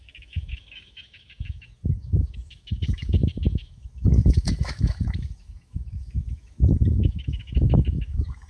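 Hands splashing and squelching in shallow muddy water in several separate bursts while groping for fish in the mud. A bird's rapid, chattering calls come three times over it.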